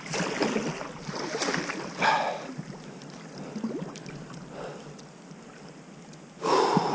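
Irregular splashing and sloshing of water from a hooked wels catfish fighting close to the bank, with the angler breathing hard between the splashes. Two louder surges of splashing, about two seconds in and again near the end.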